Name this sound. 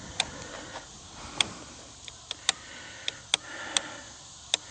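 bicycle brake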